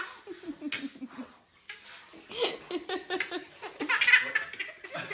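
A person laughing in several bouts of quick giggles, with a short lull about two seconds in.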